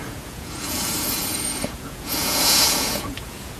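Two faint breathy blows into an unfired clay ocarina, each about a second long, giving only an airy hiss with no clear note: the ocarina does not sing yet, probably because its airway is too messy and its blade not sharp enough.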